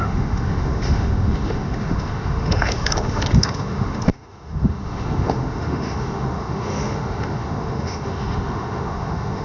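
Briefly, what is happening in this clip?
Small waves lapping against a small fishing craft at water level, with wind buffeting the microphone.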